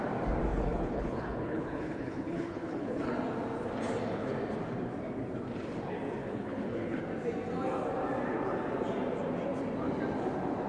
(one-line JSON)
{"title": "tondate.de: deutsches museum, halle", "date": "2011-02-25 15:09:00", "description": "halle mit flugzeugen, oben", "latitude": "48.13", "longitude": "11.58", "altitude": "524", "timezone": "Europe/Berlin"}